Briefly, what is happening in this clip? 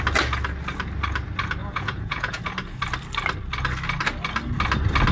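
Small jaw stone crusher driven by a single-phase electric motor, breaking stone: rapid, irregular cracking and clattering of rock fragments in the jaws over a faint low motor hum.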